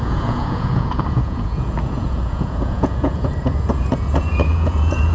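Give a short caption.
Pantheon Trip longboard's wheels rolling over pavement.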